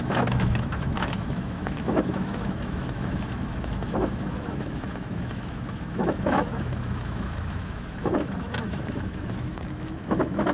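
Inside a car's cabin on a wet road: the engine runs with a steady low hum over the hiss of tyres and rain, with a few short knocks scattered through.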